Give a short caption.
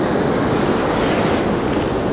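Steady wash of ocean surf breaking on a sandy beach, with wind blowing on the microphone.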